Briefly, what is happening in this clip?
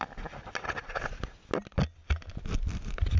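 Camera handling noise: scraping and sharp knocks against the camera body while it is moved and panned, over gusty wind rumbling on the microphone.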